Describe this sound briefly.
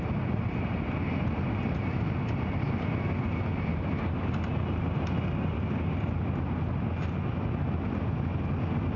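Inside the passenger car of an N700-series Shinkansen running at speed: a steady rumble of running and air noise, with a few faint light ticks here and there.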